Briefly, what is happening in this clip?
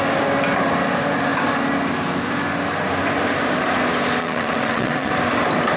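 CAT 320D hydraulic excavator working: its six-cylinder diesel engine runs steadily under load, with tones that shift in pitch as the boom and bucket move.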